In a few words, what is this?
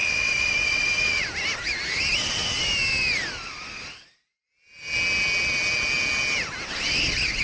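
FPV drone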